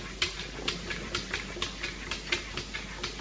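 A calico cat's paws tapping against mirror glass as it bats at its reflection: a string of light clicks, several a second and slightly uneven.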